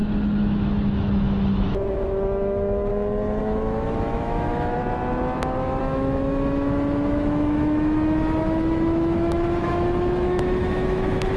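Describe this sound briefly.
Inline-four sport motorcycle engine pulling at high speed under heavy wind rush.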